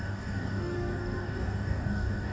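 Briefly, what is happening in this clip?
Inside the car of a Škoda Vagonka EJ575 electric multiple unit gathering speed: a steady running rumble on the rails, with a traction-drive whine that rises slowly in pitch several times over.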